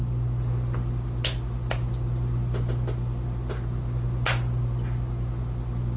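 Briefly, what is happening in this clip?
Five or so sharp, scattered clicks or snaps.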